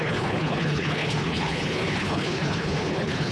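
A steady mechanical hum with an even rushing noise, unchanging in level.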